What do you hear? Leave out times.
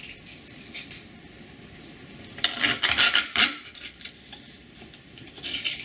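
White PLA 3D-printed parts being handled and fitted together: irregular plastic knocks, clicks, clatter and rubbing.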